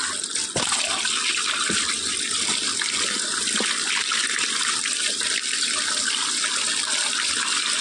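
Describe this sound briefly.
Water gushing steadily out of an open half-pipe chute and splashing into a plastic mesh basket.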